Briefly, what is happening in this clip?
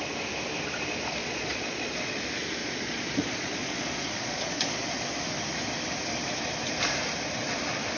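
Steady machine noise from a concrete pump running, with irregular sharp knocks and clicks from the work on the wet concrete.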